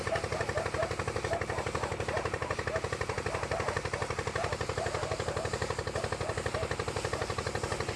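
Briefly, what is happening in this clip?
An engine running steadily with a fast, even knocking pulse, its level unchanging throughout.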